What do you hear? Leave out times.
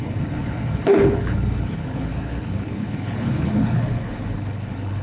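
Motorcycle-and-sidecar tricycle engine running as it moves off, mixed with road traffic as a steady low rumble.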